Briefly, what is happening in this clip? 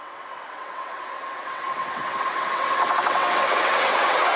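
The tail of a Virgin Trains express passing at speed.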